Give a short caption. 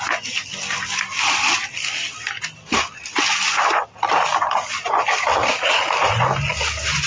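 Cardboard being handled and folded by hand: irregular scraping, rustling and crackling as the sheet is slid, bent and creased, with short sharp clicks throughout.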